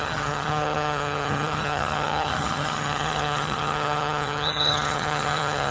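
A steady mechanical hum, like a running engine, with several fixed tones and a low rumble, under faint distant shouts. About four and a half seconds in comes one short, high referee's whistle blast, blowing the play dead after the tackle.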